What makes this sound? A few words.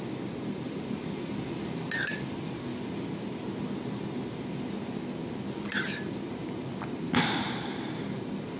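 spoon and bowl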